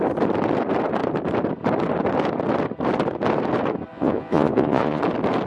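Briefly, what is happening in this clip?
Wind buffeting the microphone: a rushing noise that swells and drops in uneven gusts.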